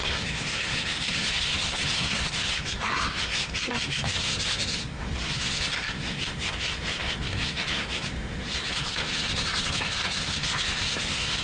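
Sandpaper rubbed by hand back and forth along a wooden walking stick to smooth it, a run of fast rasping strokes that breaks off briefly twice, about four and a half and seven and a half seconds in.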